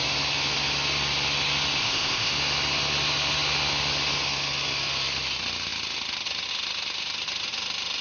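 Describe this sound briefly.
The two small two-stroke engines of a Cri-Cri MC15 twin-engine mini aircraft run together on the ground, propellers turning.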